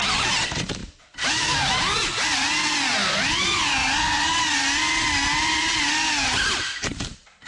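Electric motors and props of a Cinelog35 cinewhoop FPV drone whining in flight. The pitch swoops up and down with the throttle. The sound cuts out sharply when the throttle is chopped: about a second in, around three-quarters through, and briefly again near the end.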